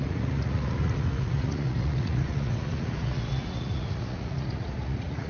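Steady low rumble of street traffic, with motorbike engines running nearby.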